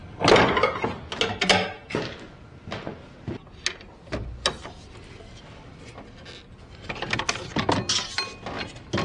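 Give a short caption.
Scattered sharp knocks and clanks of hand tools and engine parts being handled and set down.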